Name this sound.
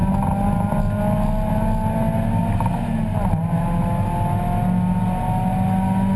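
car engine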